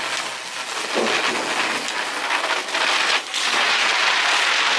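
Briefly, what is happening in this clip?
Red-and-white ground chakkar (chakri) firecrackers spinning fast on the ground, giving a steady hissing fizz with a few faint pops.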